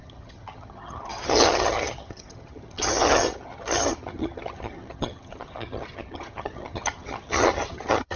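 Close-miked eating of spicy squid tentacles: wet chewing and mouth clicks throughout, with a few longer noisy slurps of broth about one and a half, three and seven and a half seconds in.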